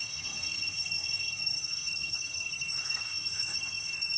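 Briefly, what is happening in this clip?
A steady high-pitched drone of night insects, unbroken, with faint scuffs and taps.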